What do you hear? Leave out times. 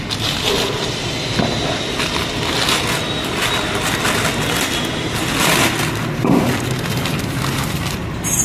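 Irregular clicks and knocks of hand tools and metal engine parts being handled during engine reassembly.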